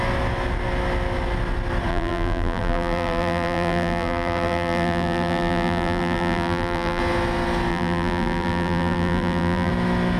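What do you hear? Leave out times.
Porsche 911 ST's air-cooled flat-six heard from inside the cockpit, running hard near 7,000 rpm.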